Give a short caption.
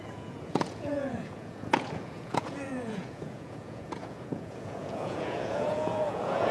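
A tennis rally on a grass court.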